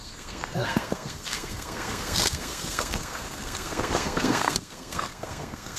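Footsteps of someone in chest waders walking through tall wet grass, stems swishing against the waders and the carried gear, with uneven steps and knocks.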